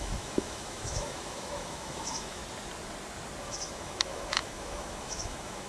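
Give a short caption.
Wagtails calling.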